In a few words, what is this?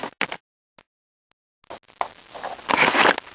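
paintball pistol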